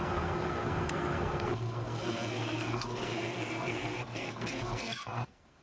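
Woodworking power tool motor running steadily, with a change in its hum about two seconds in and a few clicks, then cutting off abruptly near the end.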